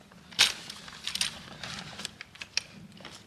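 A few sharp clicks and light knocks, handling noise of objects being moved, the loudest about half a second in.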